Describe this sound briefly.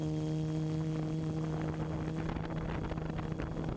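DJI F450 quadcopter's four motors and propellers humming steadily, heard from the onboard camera, with rushes of wind on the microphone.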